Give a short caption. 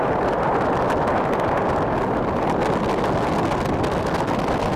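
Steady wind blowing across the microphone, an even, loud rush of noise with no breaks.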